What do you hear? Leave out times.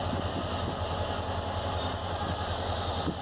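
HGMU-30 diesel-electric locomotive's engine running with a steady low drone at the head of a standing passenger train, with a few light knocks early on.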